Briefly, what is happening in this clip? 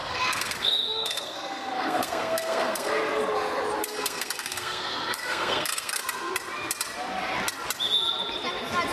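Girls' handball game in a sports hall: children's voices shouting and calling across the court, with the thuds of the ball bouncing and striking, echoing in the hall.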